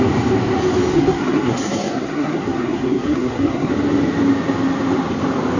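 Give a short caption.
Keihan 2400 series electric commuter train pulling into a station and braking to a stop. Its running noise swells as it arrives, with a whine that falls steadily in pitch as it slows.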